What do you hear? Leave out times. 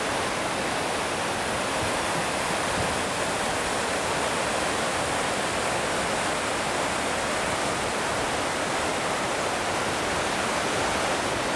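Fast mountain stream rushing over boulders: a loud, steady rush of white water that starts suddenly.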